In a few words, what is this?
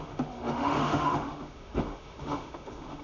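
sewing machine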